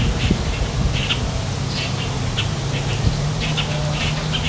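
Short, irregular wet squelches as fingers pull the guts from a rock bass, over a low steady hum.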